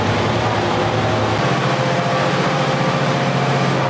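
A large engine running steadily, a deep even hum that shifts slightly in pitch about one and a half seconds in.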